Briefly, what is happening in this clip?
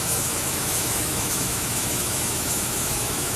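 Water pouring steadily from a waterfall basin faucet's open spout over a constant machine hum from the test rig.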